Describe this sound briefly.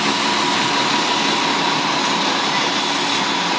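Diesel engine of a Spartan Gladiator fire engine running steadily as the truck pulls away and drives off.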